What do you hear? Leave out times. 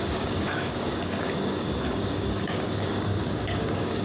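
Grated carrots, milk and sugar for carrot halwa simmering in an open pressure cooker, bubbling steadily as the milk cooks down to thicken. A wooden spoon stirs through it, with a few light clicks.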